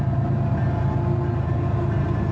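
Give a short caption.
BNSF freight train passing close by.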